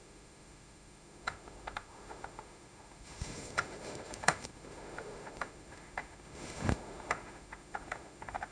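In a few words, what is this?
brad nailer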